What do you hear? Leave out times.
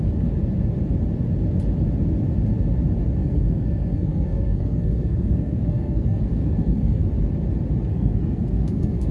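Cabin noise of a jet airliner climbing after take-off, heard from inside the cabin: a loud, steady rumble of engines and airflow, heavy in the low end, with a faint steady high whine.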